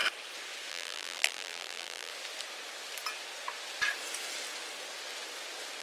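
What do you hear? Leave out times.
Ramen in broth sizzling and bubbling on a hot shovel griddle over a wood fire, with sharp clicks of metal tongs against the griddle.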